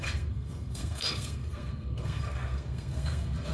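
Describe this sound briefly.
Kite paper being handled and rustled on a wooden table in a few short spells.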